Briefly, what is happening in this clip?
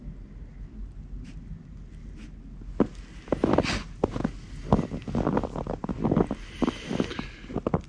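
Steps crunching in fresh snow, irregular.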